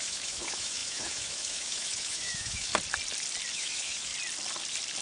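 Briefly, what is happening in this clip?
Steady hiss of flowing water.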